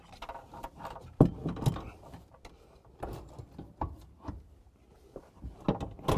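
Handling noise from a sheet-metal bracket carrying a hydraulic pump and tonneau cylinder being lowered into place in a car trunk: irregular knocks, clicks and rustling of parts and wiring, the loudest knock about a second in and a cluster of knocks near the end.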